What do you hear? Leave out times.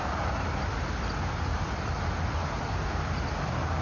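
Evening insects, crickets among them, chirping steadily in a late-summer farm field.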